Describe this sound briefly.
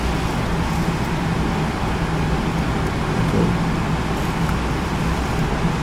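Steady low hum with a faint hiss, unchanging throughout: background room noise on the microphone.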